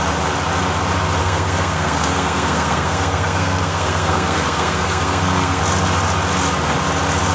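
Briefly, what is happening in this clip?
A Yanmar SA221 compact tractor's three-cylinder diesel engine runs steadily under load while driving a rear-mounted DM150 rotary mower through tall grass.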